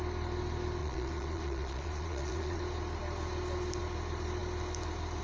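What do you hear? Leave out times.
Passenger train rolling slowly, heard from inside the carriage.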